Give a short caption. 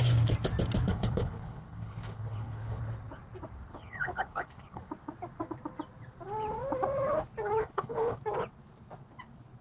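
Silkie chickens clucking softly off and on.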